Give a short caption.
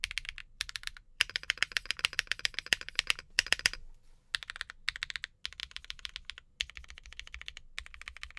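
Typing on a Monsgeek M2 mechanical keyboard fitted with lubed Akko Snow Blue Gray linear switches in a polycarbonate plate, with no PE foam and no case foam.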